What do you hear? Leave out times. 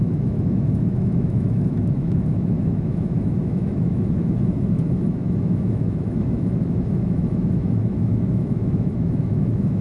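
Jet airliner cabin noise during the climb after takeoff: the engines and rushing air make a loud, steady low roar.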